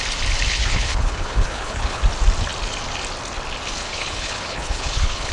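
Bacon and steak sizzling in a nonstick frying pan on campfire coals: a steady hiss that softens a little after about a second, with a low, uneven rumble underneath.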